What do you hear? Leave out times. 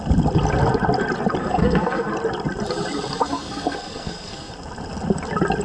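Scuba diver breathing through a regulator underwater: steady bubbling and rushing of exhaust bubbles.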